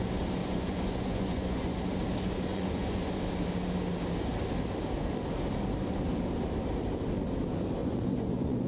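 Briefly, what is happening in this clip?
Porsche 944 Spec race car's inline-four engine heard from inside the cockpit, held at a steady high pitch at full throttle with loud wind and road noise.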